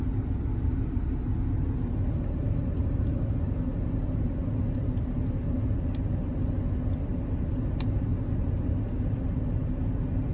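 Steady hum of an idling car heard from inside its cabin, with a couple of faint clicks about six and eight seconds in.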